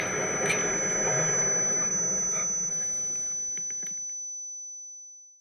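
Tail of an RPG-7 launcher blowing up: rushing, crackling noise with a few sharp cracks, and a steady high-pitched ringing tone over it, all fading out to silence over about five seconds.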